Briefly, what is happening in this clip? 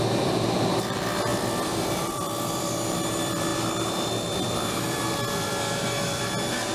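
Table saw cutting lengthwise through a thick old wooden board, the blade cutting steadily through the wood.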